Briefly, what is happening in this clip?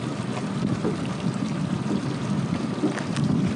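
Wind blowing across the microphone over choppy water, with small waves lapping and a few sudden thumps of wind on the microphone.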